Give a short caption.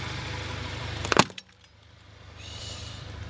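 A car tyre rolling over objects on dirt ground and crushing them.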